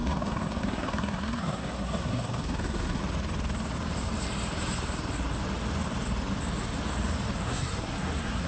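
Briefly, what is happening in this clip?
Helicopter running: loud, steady rotor and engine noise, with a thin high whine over it for the first two-thirds.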